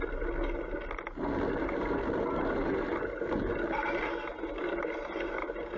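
Fat bike's wide tyres rolling over wet, rutted sand and mud: a steady gritty, sloshing rush with small clicks and rattles from the bike. The noise grows fuller for about two seconds near the middle.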